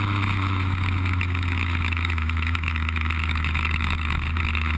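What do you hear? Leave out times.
Lambretta scooter with an RB20 two-stroke engine at speed, heard from on board.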